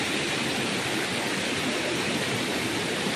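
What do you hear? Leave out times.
Steady, even rush of water from a waterfall and its stream.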